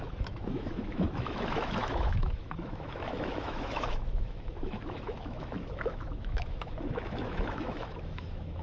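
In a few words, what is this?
river water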